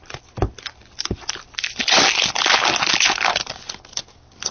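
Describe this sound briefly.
A hockey card pack's wrapper being torn open and crinkled by hand. Scattered crackles come first.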